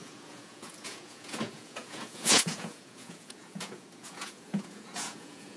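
Scattered light clicks and taps, with one loud sharp knock about two and a half seconds in.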